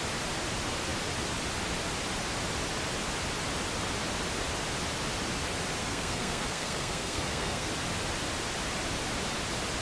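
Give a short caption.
Loud, steady static hiss like white noise, heaviest in the high range, unchanging throughout with no voice coming through it.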